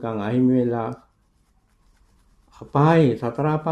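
Speech only: a monk preaching a sermon in Sinhala, with a pause of about a second and a half midway.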